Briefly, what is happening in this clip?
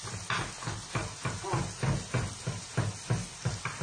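Kitchen knife chopping fresh parsley on a wooden cutting board.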